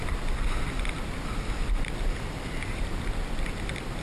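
Hand digging down into wet beach sand after a razor clam: faint wet scrapes and a few short clicks over a low rumble of wind on the microphone.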